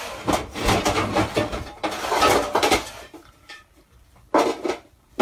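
Kitchen clatter of dishes and utensils being handled: a dense run of knocks, rattles and scrapes for about three and a half seconds, then two short sharp knocks near the end.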